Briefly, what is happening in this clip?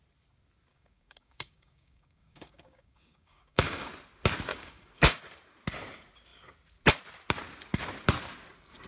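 Shotguns fired at driven partridges.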